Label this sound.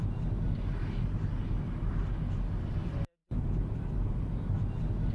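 car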